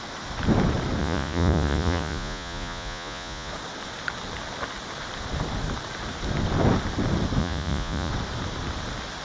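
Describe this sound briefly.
Strong storm wind gusting and rushing, buffeting the microphone.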